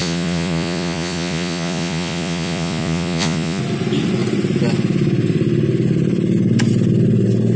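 An engine running steadily, getting louder about four and a half seconds in, with a couple of light clicks over it.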